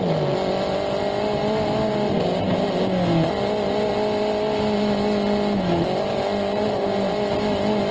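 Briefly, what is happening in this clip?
Demolition derby car engines revving up and down under hard throttle, heard up close from a camera mounted on the car's hood.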